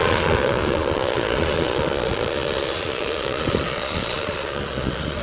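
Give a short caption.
Boeing 737 airliner's jet engines running at low taxi power as it turns and rolls slowly on the runway: a steady rushing engine noise with a constant hum-like tone, swelling slightly now and then.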